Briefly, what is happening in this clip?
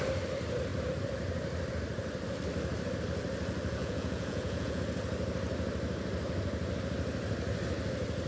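Motorcycle and car engines running steadily as the vehicles drive through muddy floodwater on a street, mixed with the steady rush and splash of the water.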